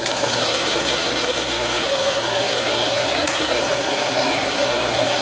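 TIG welding arc from a Miller Dynasty 200 running steadily on a tank seam: a continuous buzzing hiss with a steady hum under it.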